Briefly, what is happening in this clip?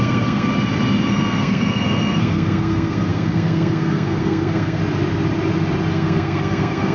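Heavy road-construction machinery, its diesel engine running steadily.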